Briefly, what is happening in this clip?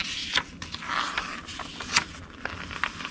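A glossy magazine page turned by hand: a run of papery rustling and scraping.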